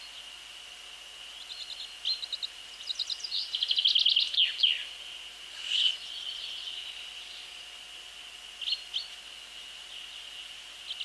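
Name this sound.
songbird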